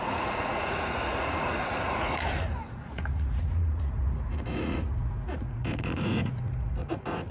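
Vinyl wrap film on a car's front grille trim being peeled back and lifted. A few sharp clicks come first, then a rasping peel of about two seconds, then softer crinkling and rustling of the film as it is handled.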